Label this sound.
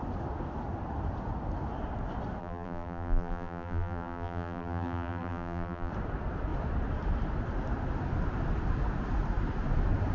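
road traffic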